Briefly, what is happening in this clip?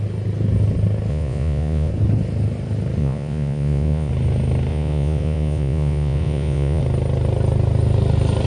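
A steady low engine drone that grows gradually louder, as if drawing nearer.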